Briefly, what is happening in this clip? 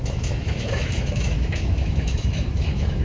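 Wire shopping cart rolling over a concrete floor: a steady low wheel rumble with irregular clattering rattles from the metal basket and its load of potted plants.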